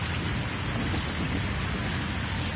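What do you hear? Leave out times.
Steady cyclone wind and rain, with heavy low wind rumble on the microphone.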